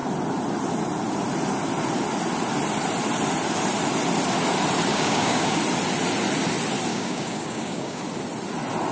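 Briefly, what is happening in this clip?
Strong sea waves breaking on a beach: a steady rush of surf that swells louder a few times as bigger waves break.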